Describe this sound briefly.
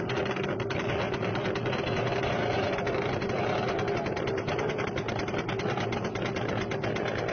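Several motorcycle and car engines running and revving together, one continuous loud drone with no break.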